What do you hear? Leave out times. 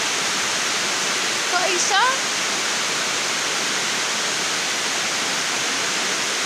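Steady hiss of rain throughout, with cats mewing over it.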